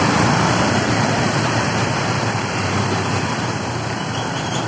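Steady rushing wind noise on the microphone of a moving bicycle, over street traffic of motorbikes and cars. It eases slowly.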